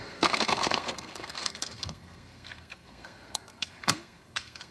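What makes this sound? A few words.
clicks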